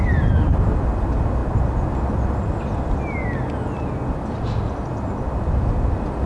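Outdoor streamside ambience: a steady rushing background noise with two short descending bird whistles, one just under half a second in and another about three seconds in, and a sharp click at the very start.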